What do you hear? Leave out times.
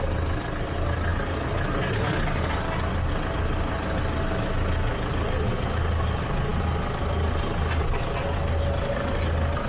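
Engine of a Toyota Hilux 4x4 pickup running at low speed as it crawls over a log bridge.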